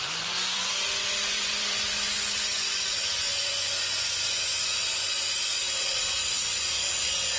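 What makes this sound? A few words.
angle grinder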